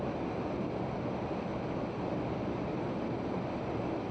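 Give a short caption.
A waterfall dropping about 36 m into its plunge pool: a steady, loud rush of falling water.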